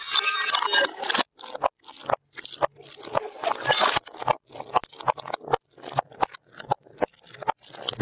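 Glass jars tumbling down concrete steps: a dense crackling smash near the start, then a quick, irregular series of sharp knocks and clatters as they strike step after step.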